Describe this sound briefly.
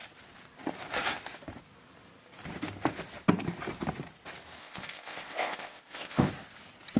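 Cardboard box flaps and plastic packing wrap being handled, crinkling and rustling in irregular bursts, with a few sharper crackles.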